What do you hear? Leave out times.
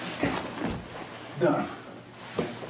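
Two grapplers shifting and scuffing their bodies and clothing on a foam training mat.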